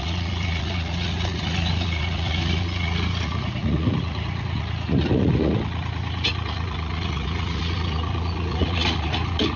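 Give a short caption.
Swaraj 744 FE tractor's three-cylinder diesel engine running steadily under load while pulling a reversible disc plough.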